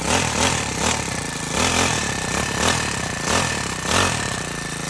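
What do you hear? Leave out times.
Four-stroke petrol engine of a large-scale F.planning RC car running with a fast, chattering beat.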